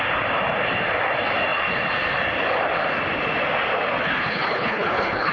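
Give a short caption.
Avro Vulcan XH558's four Rolls-Royce Olympus turbojets running loud and steady in a flypast.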